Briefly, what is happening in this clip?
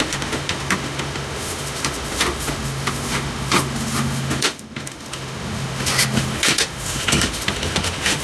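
Screwdriver work and small metal carburetor parts clicking and clinking as a valve assembly is unscrewed from an Aisan two-barrel carburetor's top: scattered sharp ticks and knocks, with a low steady hum underneath.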